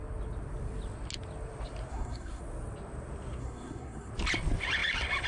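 A low rumble with a single sharp click about a second in. Then, from about four and a half seconds in, a baitcasting reel sets up a loud, continuous raspy whir while a hooked bass is being fought.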